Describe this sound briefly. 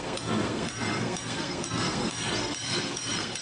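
Hammer blows on a red-hot steel rod on an anvil, struck over and over in quick succession, with a ringing metallic tone between the strikes.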